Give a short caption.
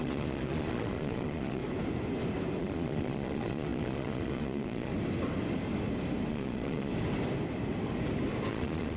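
A long freight train of hopper wagons rolling past at speed, its steel wheels running steadily over the rails.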